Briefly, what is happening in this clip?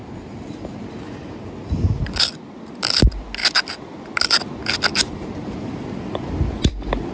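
Antler tine working the edge of a stone fishtail point.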